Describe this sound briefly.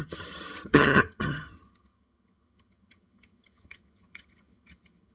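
Clicks, taps and knocks of small plastic and metal parts being handled and fitted while an RC car's centre differential is reassembled by hand.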